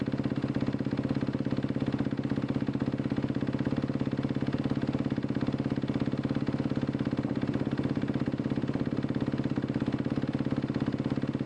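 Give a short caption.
2012 Kawasaki KX250F's single-cylinder four-stroke engine idling steadily while warming up after a cold start.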